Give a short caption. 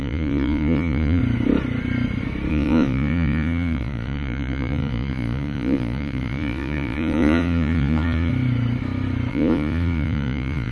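Honda CRF250 Rally's single-cylinder engine running at low revs.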